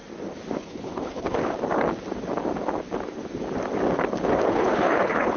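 Storm surf breaking and churning against a stone harbour wall in strong wind: a continuous rush of water and wind noise that surges with each wave and swells louder near the end.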